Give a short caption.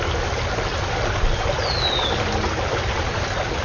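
Shallow water running steadily over a flat bed, a continuous rush with some trickling.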